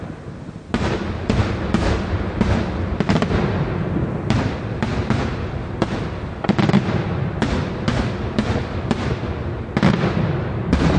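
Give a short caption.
Aerial firework shells bursting in a rapid, irregular series of sharp bangs, each with an echoing tail.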